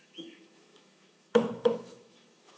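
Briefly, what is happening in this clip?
Thick papaya juice poured from a plastic blender jar into steel tumblers, with faint clinks and small high chirps.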